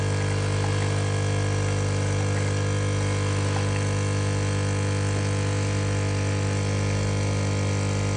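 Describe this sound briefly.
Espresso machine's pump humming steadily while coffee streams from both spouts into a cup.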